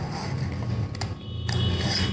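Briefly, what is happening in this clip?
Small scissors snipping into folded paper to cut a coin slot, with a handful of short, scattered snips.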